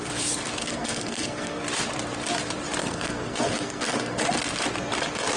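Dry, crisp laver sheets crinkling and crackling as they are handled, with irregular sharp clicks, the loudest about two and three and a half seconds in, over a faint steady hum.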